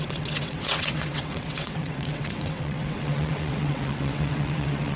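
Light rustling and clicking of Magic: The Gathering cards being handled and flipped through, busiest in the first second or so, over a steady low hum.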